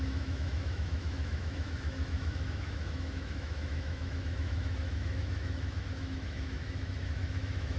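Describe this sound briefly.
Amtrak passenger train of Amfleet coaches pulling out and gathering speed past the platform.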